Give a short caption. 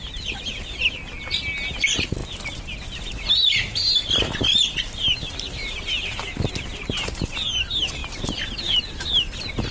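A flock of young Kadaknath and local chickens peeping continuously, many high, short, falling chirps overlapping, with a few louder calls now and then.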